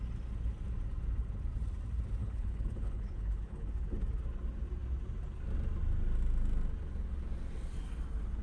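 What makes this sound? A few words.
vehicle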